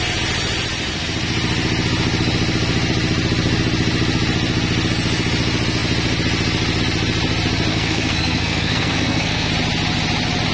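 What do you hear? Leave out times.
Band sawmill running steadily, its band blade cutting lengthwise through a log: a machine drone under a continuous sawing hiss.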